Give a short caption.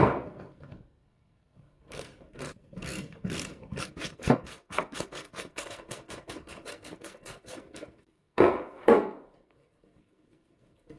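Hand work on a workbench.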